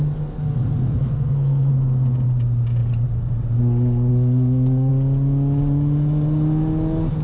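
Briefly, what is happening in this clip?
Ford Fiesta ST Mk6's 2.0-litre four-cylinder engine, fitted with a new aftermarket exhaust whose catalyst and mid-pipe have been replaced, heard from inside the cabin with the windows up. It is pulled hard through the gears.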